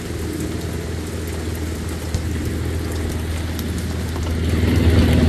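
An engine idling with a steady low hum, growing a little louder near the end, with faint scattered ticks over it.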